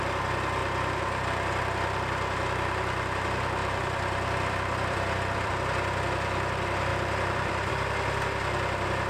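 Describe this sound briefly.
Massey Ferguson 232 tractor's diesel engine, just started, running steadily at idle while the front loader is raised and lowered.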